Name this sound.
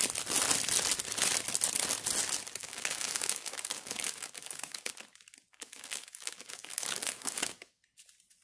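plastic wrap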